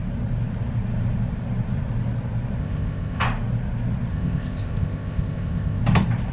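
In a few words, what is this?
hum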